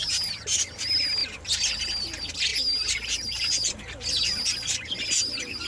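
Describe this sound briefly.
Domestic pigeons cooing and flapping their wings, over a constant chatter of high, quick chirps from other birds in the loft.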